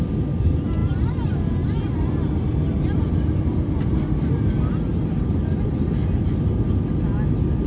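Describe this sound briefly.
Steady, low cabin noise inside an Airbus A320 descending on approach, from the engines and the air rushing past the airframe.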